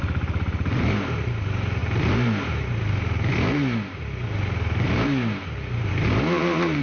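KTM Duke 390's single-cylinder engine idling and being blipped five times, each a quick rise and fall in revs, the last blip held a little longer.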